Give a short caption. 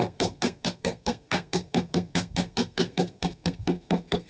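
A wooden paddle beating a clay slab set in a wooden frame.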